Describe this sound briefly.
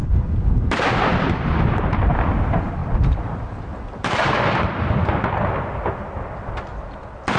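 Ceremonial field guns of a nineteen-gun salute firing.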